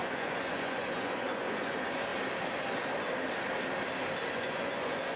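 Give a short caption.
Loaded freight train of covered hopper cars rolling past at steady speed: a continuous rumble and clatter of steel wheels on the rails.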